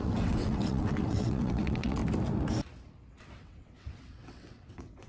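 Steady background noise, then after a cut about three seconds in, a quiet room with a few faint scattered ticks and taps from a pug's paws on the floor.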